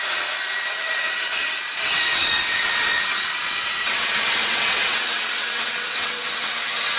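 Circular saw with its blade mounted backwards cutting through a metal roof panel: a steady, mostly high-pitched cutting noise, with the saw cutting smoothly.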